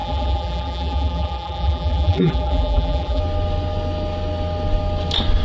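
Small circulation pump running a newly filled hot water loop with a steady low hum and a faint whine, while air is still being worked out of the lines. About halfway through there is a short falling blip, and a light tick comes near the end.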